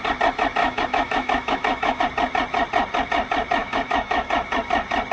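John Deere 310 backhoe's diesel engine cranked by its electric starter, jumped by hand at the starter: an even chugging of about seven compression pulses a second, turning over without the engine firing.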